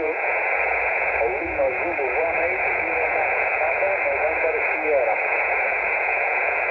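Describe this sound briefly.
Xiegu X5105 shortwave transceiver's speaker in receive on the 17-metre band in USB mode, giving steady hiss through its narrow sideband filter.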